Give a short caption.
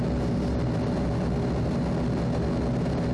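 Bombardier Dash 8-Q400's Pratt & Whitney PW150A turboprop and six-bladed propeller running steadily while the aircraft taxis, heard inside the cabin next to the engine. It makes a constant drone with several steady humming tones and no rise in power.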